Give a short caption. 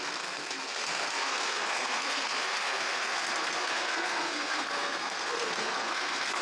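Battery-powered Tomica toy train running along plastic track, its small motor and gears whirring and rattling, louder as it passes over the bridge.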